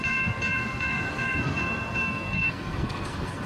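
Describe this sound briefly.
Last cars of a slow-moving intermodal freight train rolling past, its wheels rumbling and clacking over the rail joints.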